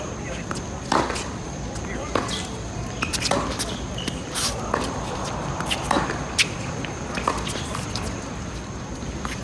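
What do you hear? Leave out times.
Tennis rally on an outdoor hard court.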